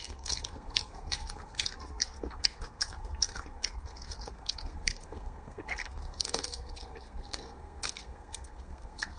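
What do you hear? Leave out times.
Mouth-close eating sounds of raw marinated shrimp being sucked from the shell and chewed: wet slurps and a quick, irregular run of sharp lip and tongue clicks and smacks.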